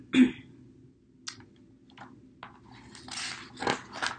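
Paper pages of a hardcover picture book being handled and turned. There are two short knocks at the start and scattered small clicks, then a papery rustle with a couple of sharper swishes as a page is flipped, about three to four seconds in.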